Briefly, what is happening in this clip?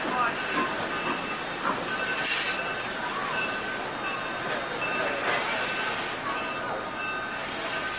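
Railroad passenger coaches rolling on curved track, their wheels squealing with steady high tones over the rumble and clatter. There are a few short, sharper squeals later on, and the sound fades as the train draws away.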